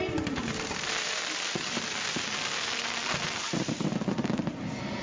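Aerial fireworks crackling in a dense, rapid run of small pops, then heavier, deeper pops about three and a half seconds in.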